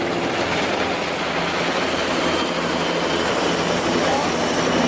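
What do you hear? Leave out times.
Military helicopter flying overhead, its engine and rotor making a loud, steady noise.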